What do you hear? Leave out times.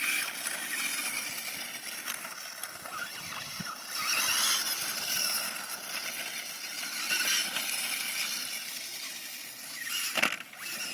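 Brushless electric motor of a Venom VMX 450 radio-controlled dirt bike whining.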